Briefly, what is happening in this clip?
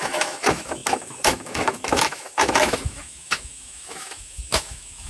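Bamboo poles knocking and clattering against the bamboo frame as they are fitted into a wall: sharp, irregular wooden knocks, about ten in all.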